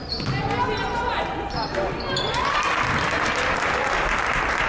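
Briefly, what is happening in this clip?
A basketball being dribbled on a hardwood gym floor, with players and coaches shouting across the hall.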